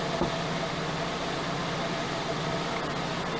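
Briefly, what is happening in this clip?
Steady mechanical room hum, a low drone with a fainter higher tone over a noise floor.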